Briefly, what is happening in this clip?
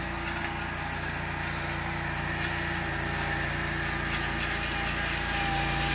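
John Deere X738 lawn tractor engine climbing a steep slope.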